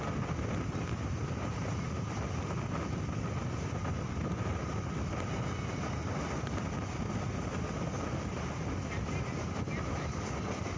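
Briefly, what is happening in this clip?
Passenger train running at speed, heard from the side of a moving coach: a steady low rumble of wheels on rails, with a thin steady whine running through it.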